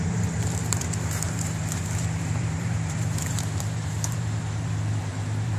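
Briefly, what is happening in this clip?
A vehicle engine idling with a steady low hum, over the rushing hiss of a flooded river.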